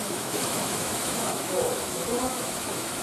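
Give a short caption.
Steady rushing outdoor background noise, like running water, with faint distant voices.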